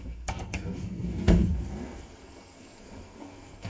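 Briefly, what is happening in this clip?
Clunks and knocks of a railway carriage's doors and handles while walking through the vestibule.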